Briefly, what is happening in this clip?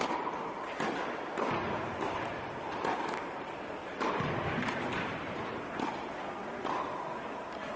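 Tennis balls struck by rackets and bouncing on an indoor court.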